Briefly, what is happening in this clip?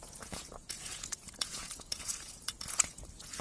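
Bare hand squeezing and mixing raw chicken with sliced onion, garlic-ginger paste and jungle potato pieces in a steel bowl: irregular wet squelches and crunches, with a few sharper clicks.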